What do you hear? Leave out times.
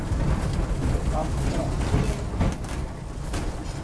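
Vintage tram running along its track: a steady low rumble with irregular knocks and rattles from the wheels and wooden body.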